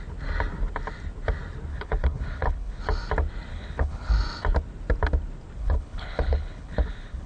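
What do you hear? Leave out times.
Mountain bike riding down a dirt forest trail: tyres rolling over dirt and roots.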